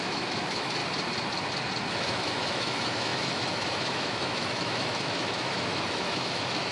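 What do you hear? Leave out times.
Rubber-processing machinery running, a loud, steady mechanical din.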